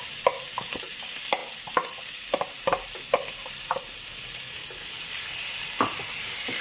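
Diced peppers, carrots and baked beans frying in a pan: a sizzle with sharp crackling pops through the first half, growing louder near the end as a wooden spatula starts stirring.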